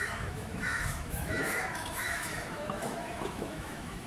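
A crow cawing four times in quick succession over the first two and a half seconds, with the knocks of a cleaver chopping fish on a wooden block.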